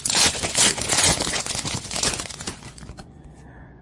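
A baseball card pack's wrapper being torn open and crinkled by hand, a dense crackling that dies away about three seconds in.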